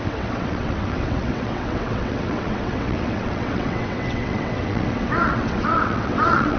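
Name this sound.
crow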